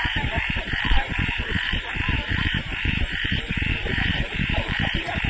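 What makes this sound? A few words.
frog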